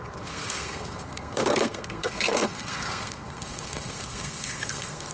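Grass and dry leaves rustling and crackling as a hand reaches in among them, in two short bursts a little under two seconds in and about half a second later, with a few fainter rustles after.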